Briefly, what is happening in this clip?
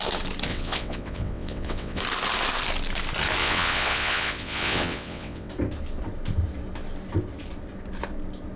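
Foil trading-card pack wrappers being torn open and crinkled by gloved hands. The crinkling comes in several loud bursts.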